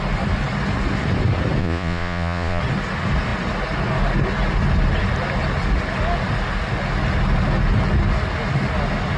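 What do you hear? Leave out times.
Heavy construction machinery running, a steady low rumble with irregular swells, with wind buffeting the microphone.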